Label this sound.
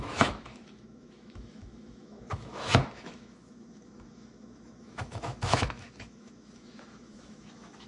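knife chopping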